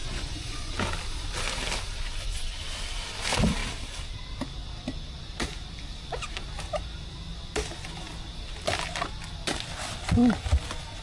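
A blade chopping into a bamboo shoot to cut it free: about seven sharp, irregularly spaced chops, the loudest about three and a half seconds in.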